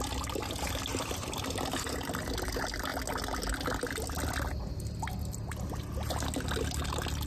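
A thin stream of water running from the spout of a small 3 kW instant electric water heater and pouring steadily, the tap opened only a little: the low flow that lets the heater deliver hot water continuously.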